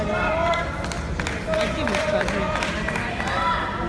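Indistinct voices of several people talking across a large hall, with a few sharp ticks in the background.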